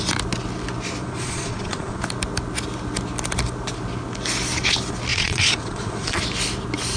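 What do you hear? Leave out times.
Stiff paper journal cards handled and flipped, giving scattered soft clicks and rustles.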